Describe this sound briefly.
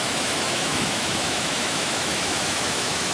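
Thiruparappu waterfall on the Kodayar River, water falling about 50 feet onto a rocky river bed in a steady, dense rush.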